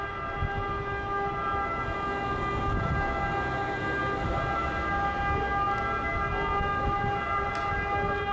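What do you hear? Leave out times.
Fire engine siren sounding steadily and growing louder as the truck approaches.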